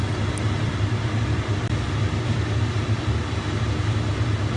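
A steady low rumbling hum, even throughout, with no distinct events.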